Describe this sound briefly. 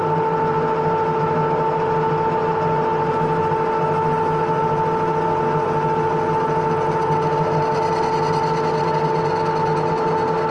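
Metal lathe running steadily while turning a steel bar, with a steady whine that holds one pitch throughout.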